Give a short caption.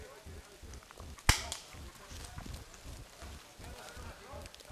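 Paintball markers firing single shots.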